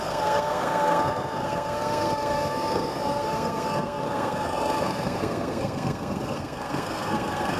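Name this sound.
tractor engine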